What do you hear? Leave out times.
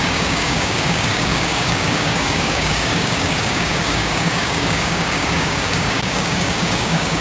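Heavy rain pouring onto wet asphalt pavement, a dense, steady hiss of splashing drops that holds even throughout.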